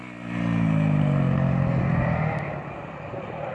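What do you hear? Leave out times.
Kawasaki KX250F four-stroke single-cylinder motocross bike being ridden hard, its engine note climbing and falling repeatedly as it revs and shifts through the gears.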